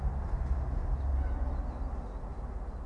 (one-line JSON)
{"title": "Gonville Avenue, Gonville, Whanganui, New Zealand - Garden birds and traffic", "date": "2020-04-23 12:30:00", "description": "The sounds of bird life, neighbours household life, and industrial traffic passing by an urban New Zealand garden that is close to a major industrial site access road. Sunny mild temperature day in late autumn that was 5 days before COVID-19 National alert level 4 drops to level 3. Under level 4 only essential businesses and essential travel outside your house were permitted. Whilst there has been a drop off in the number of vehicles using this particular road, it was slowly increasing as people return to workplaces or travelled during lunch breaks. Identifiable birds include Tui and Piwakawaka (NZ fantail). Traffic includes large stock trucks.", "latitude": "-39.95", "longitude": "175.04", "altitude": "10", "timezone": "Pacific/Auckland"}